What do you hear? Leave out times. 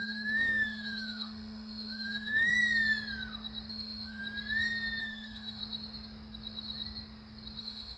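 Bush stone-curlews (Burhinus grallarius) giving their screaming wail.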